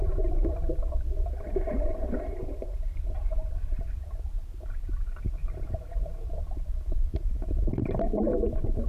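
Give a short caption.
Muffled underwater noise picked up by a camera inside its waterproof housing.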